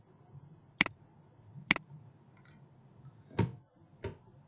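Computer mouse clicking: three sharp clicks about a second apart, followed by a few softer, duller knocks near the end.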